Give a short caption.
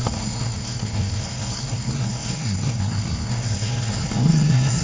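Insect chorus: a steady, high-pitched drone that holds unbroken throughout, over a low rumble that swells now and then, with a couple of sharp clicks.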